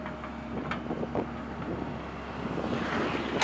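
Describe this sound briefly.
Sumitomo hydraulic excavator's diesel engine running steadily under digging load. Sharp clanks and knocks in short clusters come from the bucket and arm linkage as it scoops and dumps soil in a ditch.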